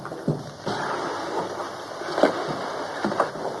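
Soft footsteps and scuffing on a floor: a few light knocks, one of the loudest about two and a half seconds in, over the steady hiss of an old film soundtrack.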